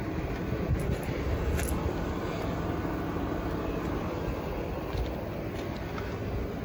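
Steady outdoor background rumble and hiss, with a couple of faint clicks.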